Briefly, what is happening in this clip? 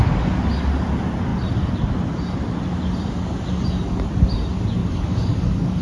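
A car passing along the street.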